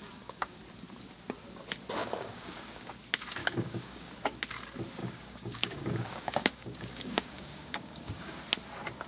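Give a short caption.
Wet wooden tabletop being wiped by hand with a cloth, with scattered water drips and patters at uneven intervals.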